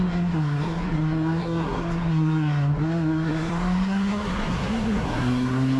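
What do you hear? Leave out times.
Fiat Uno race car's engine, heard from inside the cabin, revving up and dropping back over and over as the car accelerates and slows through a cone slalom.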